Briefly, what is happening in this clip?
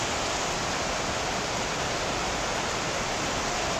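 Heavy rain pouring down steadily, an even dense hiss, with water running off.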